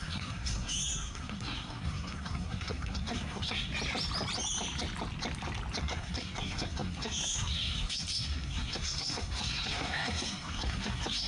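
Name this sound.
birds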